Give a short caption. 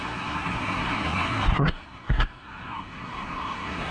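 Heavy rush of muddy floodwater pouring down a swollen waterfall and crashing onto people in an inner tube right at the camera.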